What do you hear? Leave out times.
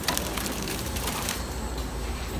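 Automatic epoxy putty moulding, cutting and packing machine running: a steady mechanical clatter over a low hum, with sharp clicks now and then as the cutting heads work.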